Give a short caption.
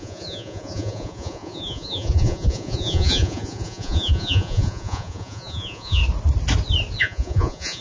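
A free-range chicken flock foraging, faint against many short, high, falling chirps that repeat throughout.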